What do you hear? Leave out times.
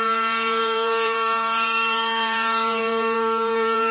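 ACA Allertor 125 (8/12) outdoor warning siren sounding its steady alert signal: one held tone with many overtones.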